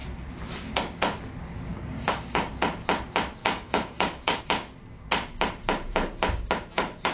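Quick strikes from a chiropractor's red mallet tool worked against the back of a patient's thigh. Two strikes come about a second in, then a steady run of about four a second, with a short pause just past the halfway mark.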